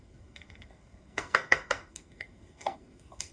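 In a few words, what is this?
slime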